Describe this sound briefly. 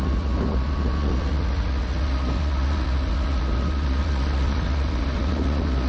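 A car being driven, heard through a car-mounted action camera: a steady, heavy low rumble of road and wind noise on the microphone, with the engine's tone slowly rising and falling as the speed changes.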